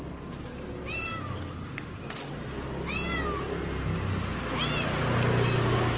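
An orange-and-white domestic cat meows three times, each a short call that rises and falls in pitch. A low steady hum grows louder through the second half.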